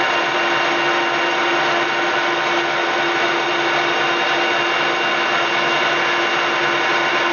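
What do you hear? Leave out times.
Colchester Master lathe running with the thread-cutting feed engaged, its headstock gears and leadscrew giving a steady whine as the carriage travels to the right.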